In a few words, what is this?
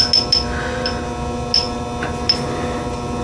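metal parts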